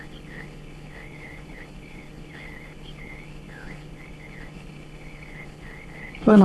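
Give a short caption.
A single thin, high tone that wavers quickly up and down in pitch, steady in level throughout, with no stitching clicks or motor rhythm heard.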